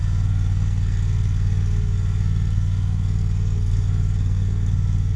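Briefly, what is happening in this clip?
A TimberKing portable sawmill's engine idling steadily, with no log being cut.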